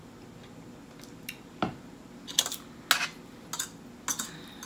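Low room noise, then a knock about two seconds in as a plastic cup is set down on the table, followed by a run of short sharp clicks and taps of utensils on a metal serving platter.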